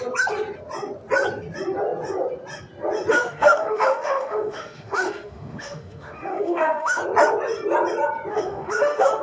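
Several dogs in a shelter kennel block barking over one another, several barks a second, easing off briefly about five seconds in.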